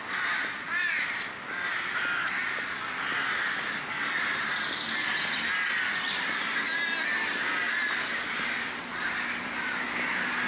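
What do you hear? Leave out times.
A large flock of crows cawing, many short calls overlapping continuously.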